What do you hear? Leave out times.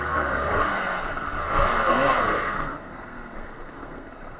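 The engine of a 125 cc Yamaha trail motorcycle, heard on board, pulling away and revving up and down as it climbs a grassy slope.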